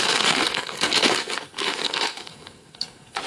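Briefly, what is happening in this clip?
Unboxing handling noise: a cardboard box and its inner packaging sliding and rustling, plastic bags crinkling, and items knocking as they are set down on a table, in irregular bursts with short pauses.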